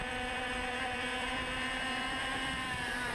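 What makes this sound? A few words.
kart engine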